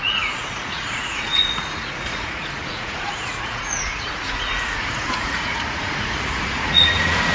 by garages on Portland
contentious site for young people on Portland.